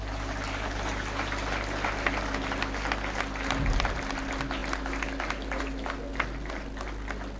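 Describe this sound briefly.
Audience applauding.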